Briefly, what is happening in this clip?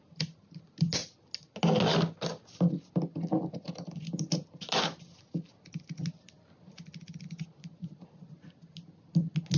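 Irregular clicks and clacks of small metal gun parts as an MP5 trigger group is handled and fitted into its housing. There are a few louder knocks among them and quiet gaps between.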